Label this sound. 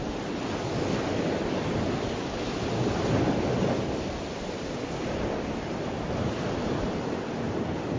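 soundtrack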